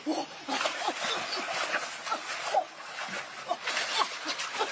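Water splashing in a shallow stream as a person thrashes in it after a fish, under many short, squeaky vocal sounds that rise and fall in pitch.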